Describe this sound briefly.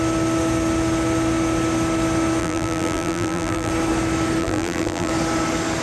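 Steady mechanical hum with a constant pitch and an even background rush.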